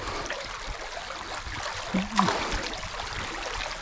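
Creek water running and trickling steadily, with a short wordless vocal sound from a person about two seconds in.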